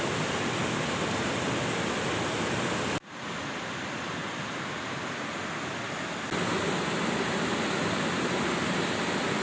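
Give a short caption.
Rushing water of a fast, rocky mountain river.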